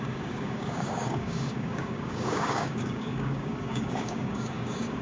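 People eating noodles: mouth noises and light clicks of chopsticks and forks on plates, with one louder breathy slurp about halfway through, over a steady low room hum.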